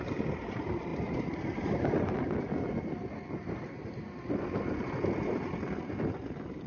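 John Deere compact track loader's diesel engine running under load as it powers a backhoe attachment digging, with wind buffeting the microphone.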